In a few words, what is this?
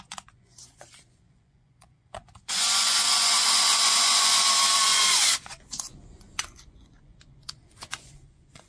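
power drill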